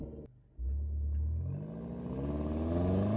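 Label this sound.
car exhaust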